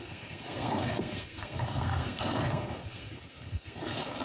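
Komodo dragon swallowing a wild pig carcass head-first: irregular low, rough surges of gulping and scraping as it heaves the body down its throat, with a few sharper bursts.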